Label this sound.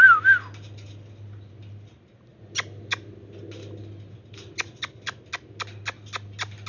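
parakeet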